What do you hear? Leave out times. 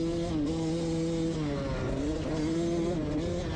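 Motocross bike engine heard on board, its pitch rising and falling as the throttle is worked around the track.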